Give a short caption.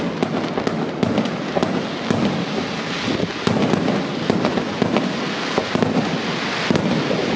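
Fireworks display: aerial shells bursting one after another.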